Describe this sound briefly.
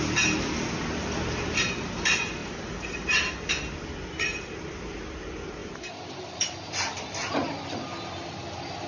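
Machine-shop noise: machinery running with a low steady hum, broken by scattered sharp metallic clinks and knocks.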